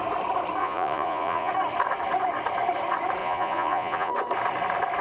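Stepper motors of a Tantillus Plus 3D printer whining in several wavering, shifting tones as the print head moves during a high-speed print.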